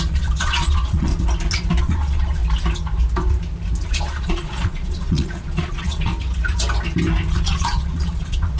Emajõgi delta, rubber tires on dock
A recording made from 2 binaural mics placed in some tires on the shore of the Peipsi lake.
Estonia, 5 August 2008, 23:04